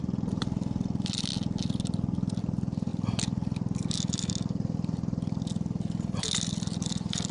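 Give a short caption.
A boat's engine running steadily under the deck, with scattered metallic clicks and scrapes of fishing pliers and a hard-plastic lure against the wooden deck as a hook is worked free.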